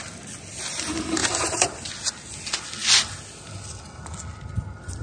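Handling noise from a car wheel and tyre being lifted and set down on pavement: scuffs and rustles with one sharp knock about one and a half seconds in.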